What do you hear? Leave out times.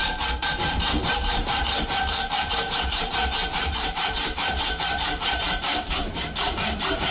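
Hand hacksaw cutting through a light die-cast metal projector housing held in a vise: steady, rapid back-and-forth strokes.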